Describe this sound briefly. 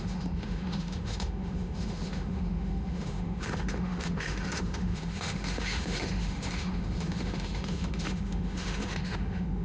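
Hands handling a cardboard box and its paper inserts: scattered light taps, slides and rustles of card.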